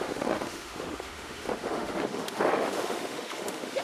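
Wind buffeting the microphone over shallow sea water lapping and rippling. The low wind rumble drops away a little over halfway through.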